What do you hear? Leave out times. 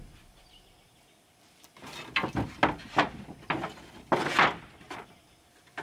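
A hand tool scraping along wood in back-and-forth strokes.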